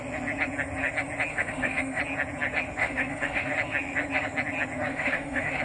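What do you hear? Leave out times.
Frogs calling in a chorus.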